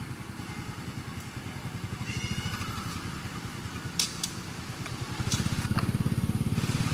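A small engine running with a fast, even throb that gets louder about five and a half seconds in. A brief high chirp and a couple of sharp clicks come near the middle.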